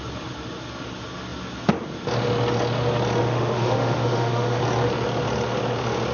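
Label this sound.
noodle machine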